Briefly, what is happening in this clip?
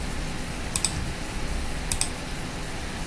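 Computer mouse clicks.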